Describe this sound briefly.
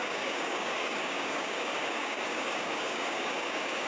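Iguazu Falls' cascades pouring over the cliff, a loud, steady rushing of falling water with no breaks.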